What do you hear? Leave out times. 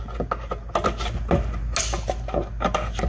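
Plastic wiring-harness connectors being worked and pushed into the sockets of a Subaru ECU, a run of irregular plastic clicks and knocks.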